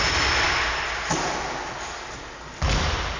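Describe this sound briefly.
Basketball banging on the hoop and wooden floor during a shooting drill in a hard-walled gym.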